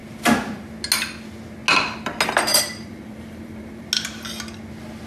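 Short clinks and knocks of kitchen utensils: a handheld lemon squeezer is set down and a metal measuring spoon clinks against a small bowl while scooping lemon juice. There are about five separate clinks, the loudest about one and a half seconds in.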